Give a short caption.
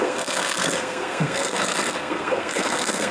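Mouth sounds of wine tasting.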